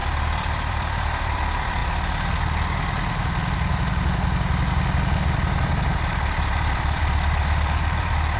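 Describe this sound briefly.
Semi tractor's diesel engine idling with a steady low rumble.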